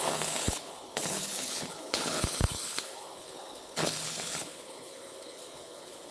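Stick-welding arc hissing and crackling in several bursts as an electrode welds the base of a steel glass-railing spigot, with short breaks between bursts and a few sharp clicks.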